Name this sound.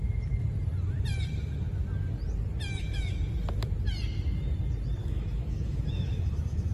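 animal calls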